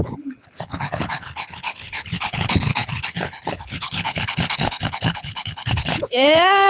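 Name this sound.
dog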